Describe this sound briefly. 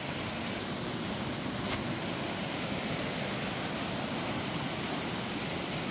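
Whitewater of a steep woodland waterfall cascading over rocks: a loud, steady rush.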